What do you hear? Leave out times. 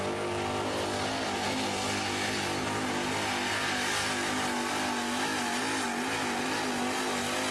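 Vintage pickup truck's engine held at high revs under heavy load while pulling a weight-transfer sled.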